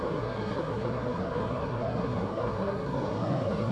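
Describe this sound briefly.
Boeing 777-300ER's GE90 turbofan engines running at taxi power as the airliner taxis past.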